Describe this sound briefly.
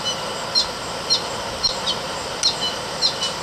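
Fledgling American goldfinch begging for food.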